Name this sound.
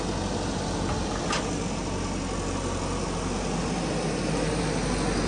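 backhoe engine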